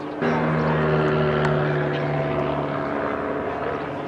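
Propeller-driven piston engine of a vintage aerobatic biplane in flight, a steady drone that comes in abruptly about half a second in.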